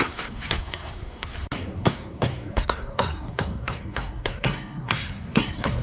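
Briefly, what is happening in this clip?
Tent-pitching sounds: scattered knocks.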